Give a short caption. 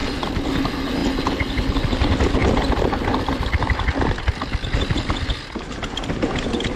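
Mountain bike ridden downhill over a dirt forest trail.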